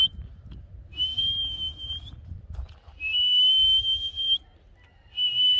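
A high, steady whistle sounding in long held notes, each a second or more, repeated about every two seconds with short gaps.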